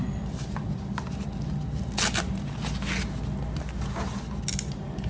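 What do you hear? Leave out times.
Handling noise from a plastic fashion doll and its cloth clothes: several short rustles and scrapes.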